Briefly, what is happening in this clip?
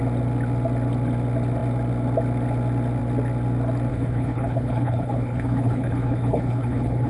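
Steady low hum of a reef aquarium's water pump, heard through the water of the tank, with a few faint clicks.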